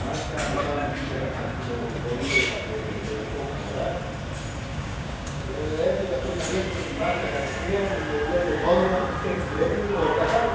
Berlin Bürknerstr., backyard window - voices
Sunday, voices in the backyard, wind.